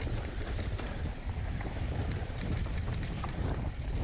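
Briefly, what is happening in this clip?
Mountain bike being ridden over a forest trail: tyres rolling over dirt and leaves, with knocks and rattles from the bike over bumps and wind rumbling on the microphone.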